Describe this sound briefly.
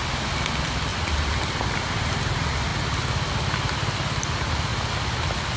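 Steady rain falling on a pond's surface, an even hiss with a low rumble underneath.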